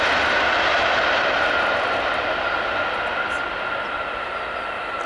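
Boeing 777-300's jet engines running loud during the landing rollout, with a steady high whine that glides slowly down in pitch. The noise fades from about two seconds in as the airliner rolls away.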